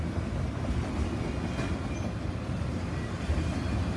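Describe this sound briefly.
Autorack freight cars rolling past close by: a steady rumble of steel wheels on the rails, with occasional sharp clicks and a couple of brief high wheel squeaks.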